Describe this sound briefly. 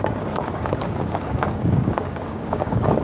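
Wind buffeting the microphone of a camera travelling along a road: a loud, uneven rush with many short crackles.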